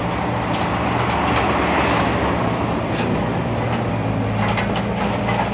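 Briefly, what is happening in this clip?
Skid-steer loader's engine running steadily as the machine breaks up and scrapes old asphalt paving, with repeated sharp knocks and cracks of asphalt slabs and debris.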